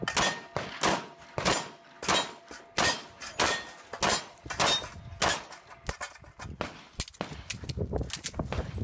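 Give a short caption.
Pistol fired in quick strings at steel plates and poppers, each hit answered by a ringing clang of steel, with a few short pauses between strings.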